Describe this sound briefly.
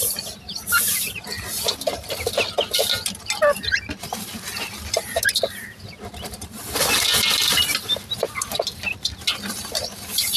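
Grey francolins scratching and dust-bathing in dry, clumpy soil: scattered small ticks and rustles of dirt.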